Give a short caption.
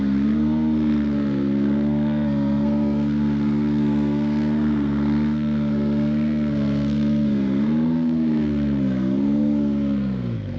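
Snowbike's dirt-bike engine running at high, steady revs under load in deep powder.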